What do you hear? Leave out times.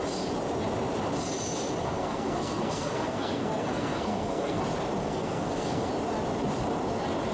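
Interior of a 1985 R62A New York subway car running at speed through a tunnel: a steady, loud rumble and rush from the wheels on the rails, with short high-pitched wheel squeals at irregular intervals.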